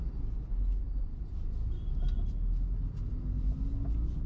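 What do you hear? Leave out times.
Car being driven, heard from inside the cabin: a steady low rumble of engine and road noise, with a few clicks and knocks.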